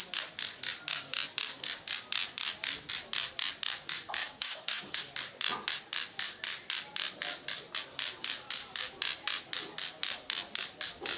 Ave Du Progres, Kinshasa, RDC - Nail Varnish Street Seller in Kinshasa
Espoir is the name of this nail varnish street seller in Kinshasa.
He is knocking 2 small glass bottle varnish to announce he is passing by.
Recorded by a MS setup Schoeps CCM41+CCM8 on a 633 Sound Devices Recorder
May 2018, Kinshasa, RDC
GPS: -4.319810 / 15.325272